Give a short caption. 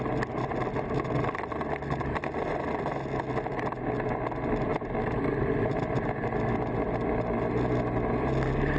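1979 Kawasaki Invader 440 snowmobile's two-stroke engine running under way, loud and steady, its pitch rising and falling several times with the throttle.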